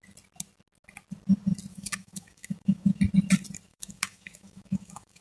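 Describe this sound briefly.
Two green parakeets feeding from a ceramic bowl of chickpeas: quiet, irregular clicks and soft knocks of beaks pecking the food and tapping the bowl.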